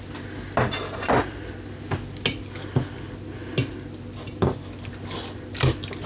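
Short, irregular wet squelches and taps as raw steak is pressed and turned by hand in an oily herb marinade, with a spatula working in the bowl. About nine sounds in all, the loudest about one and a half seconds in and another near the end.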